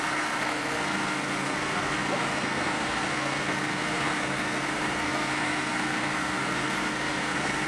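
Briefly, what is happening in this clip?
Engine of a Timber King 1200 portable band sawmill running steadily at an even pitch.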